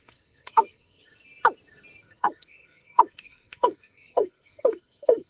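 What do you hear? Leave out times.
Watercock calling.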